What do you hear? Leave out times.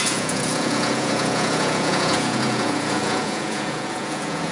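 Electric-motor-driven single-shaft shredder (Chudekar CS 5) running with a steady hum.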